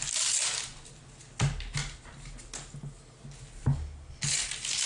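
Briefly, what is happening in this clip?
Foil wrappers of sealed trading-card packs crinkling and rustling as stacks of packs are picked up and moved by hand; the crackling comes and goes.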